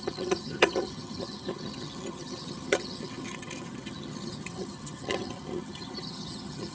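Small plastic clicks and taps, a few scattered over several seconds, as a mini ball-jointed doll is handled and fitted onto a toy plastic tricycle on a wooden table, over a low steady background noise.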